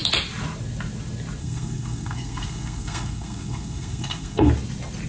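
A man gulping a drink from a can, with faint, fairly regular swallowing clicks. A short burst of noise comes at the start, and a single loud thump about four seconds in.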